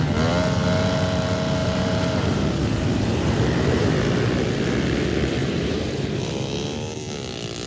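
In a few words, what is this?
pit bike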